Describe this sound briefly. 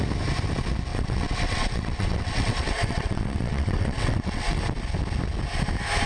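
Kawasaki Ninja 400 parallel-twin motorcycle cruising at steady road speed. The engine and road and wind noise blend into a loud, even, low rumble.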